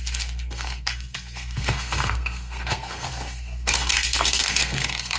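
Packaging crinkling and rustling as small jewelry items are handled, in irregular bursts that get denser and louder from about three and a half seconds in.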